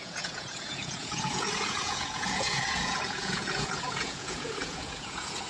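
A Mahindra Bolero Neo SUV driving past, its engine and tyre-on-road noise a rushing hiss that swells as it comes near, about two and a half seconds in, and fades as it pulls away.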